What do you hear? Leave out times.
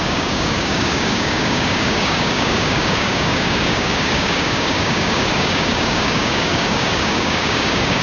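Small forest waterfall, a creek cascading steeply over rocks, giving a steady, even rush of water that does not change.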